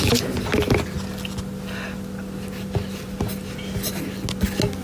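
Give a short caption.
Handling noise from a phone being moved and reset on its stand, picked up close by the phone's own microphone.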